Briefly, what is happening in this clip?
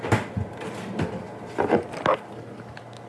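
Clinks, taps and knocks of small household objects being handled, scattered and irregular.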